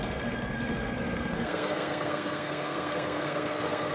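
Typing on a compact computer keyboard: a quick run of soft key clicks that thins out after about two seconds, over a faint steady hum.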